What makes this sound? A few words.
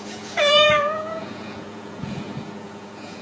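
cockatoo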